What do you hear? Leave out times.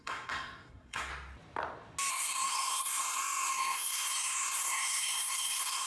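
Woodcarving tools working wood: about six sharp cutting strokes.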